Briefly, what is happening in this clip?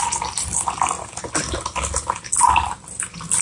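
Just-boiled water with ginger and cinnamon pieces poured from a stainless steel saucepan into a plastic cup, splashing and trickling unevenly.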